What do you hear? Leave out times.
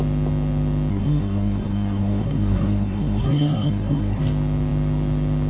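Steady low electrical hum, with a few faint light clicks over it.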